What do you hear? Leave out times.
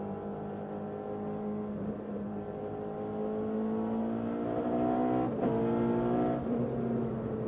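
Suzuki Hayabusa inline-four motorcycle engine in an MK Indy kit car, heard onboard with its intake and exhaust, pulling and easing off on the road. The engine note rises and falls several times, with a few short sharp drops in revs between pulls.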